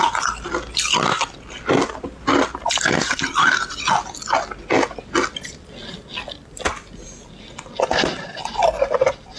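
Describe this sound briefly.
Frozen ice pieces being bitten and chewed: a quick, irregular run of sharp crunches.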